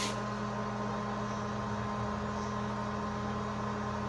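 Steady low electrical hum made of a few fixed tones, with no other distinct sound.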